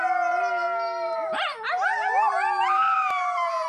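Small dog howling in long, wavering drawn-out notes, with a brief break about one and a half seconds in before it howls again.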